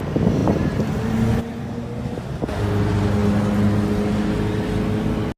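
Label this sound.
machinery drone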